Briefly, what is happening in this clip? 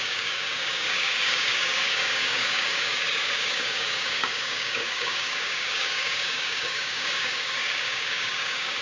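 Pork ribs sizzling as they sear in an aluminium pot with tomatoes and onions, being seared to draw out their juices. A wooden spatula knocks against the pot now and then as the meat is stirred.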